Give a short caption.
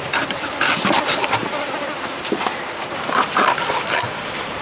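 Hilsa fish being cut into pieces on a boti blade. Irregular short cutting and scraping sounds come in small clusters as pieces are pushed through the blade and set down on a banana leaf.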